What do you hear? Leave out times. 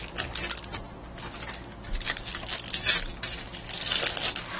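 Foil wrappers of Bowman Jumbo baseball card packs crinkling and tearing as they are ripped open by hand, in irregular crackly bursts.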